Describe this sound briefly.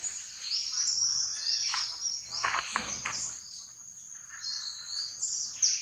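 Outdoor bird chorus: many small birds chirping and calling in short high notes.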